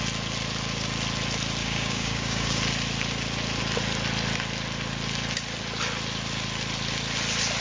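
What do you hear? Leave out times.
A pot of meat cooking on a stove, with a steady hiss of simmering over a low steady hum.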